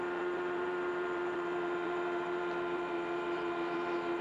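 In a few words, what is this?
race car engine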